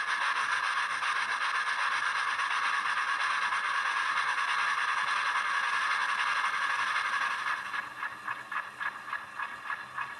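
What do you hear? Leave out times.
Recorded steam-locomotive sounds of an LNER A4, played by a LokSound v5 sound decoder in a model locomotive through twin small iPhone speakers.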